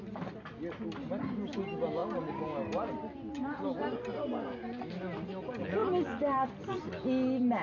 Hosingen, Luxemburg - Hosingen, nature park house, summer fair, consistance change
Auf dem Sommer-Familienfest des Naturpark Hauses an einem Zeltstand für chemische Versuche. Die Versuchsleiterin und Kinderstimmen.
At the summer family fair of the nature park house at a tent with chemical examples demonstrations. The voice of the instructor and kids.